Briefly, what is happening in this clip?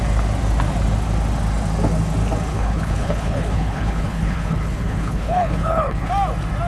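Fishing boat's inboard engine idling steadily.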